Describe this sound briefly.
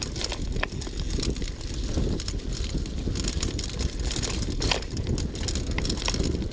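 Downhill mountain bike running fast over a rough dirt trail: a steady rumble of tyres on the ground with frequent clatters and knocks as the bike rattles over bumps, and wind buffeting the microphone.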